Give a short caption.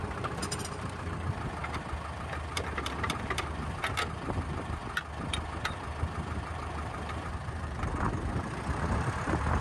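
Deutz-Allis tractor's diesel engine running while towing a hay wagon through snow.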